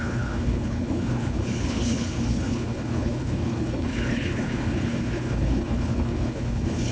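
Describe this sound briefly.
A woman breathing slowly and audibly in and out, about two full breaths, while holding a lying spinal-twist stretch, over a steady low hum in the room.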